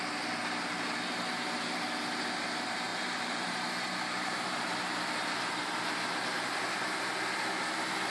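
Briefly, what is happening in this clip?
A Kubota compact tractor's engine running steadily while driving the air blower of a trailed VMA electrostatic mist sprayer, which hisses as it blows out spray.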